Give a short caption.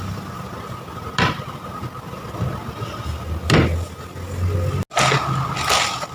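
Cardboard instant-noodle box being handled and opened on a plate.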